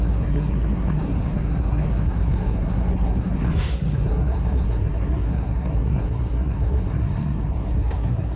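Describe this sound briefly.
Freight train's diesel locomotives approaching and passing close by. Their low engine rumble builds steadily and is loudest as they go by, with a couple of sharp clanks along the way.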